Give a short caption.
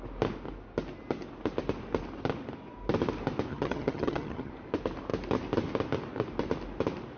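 Aerial fireworks display.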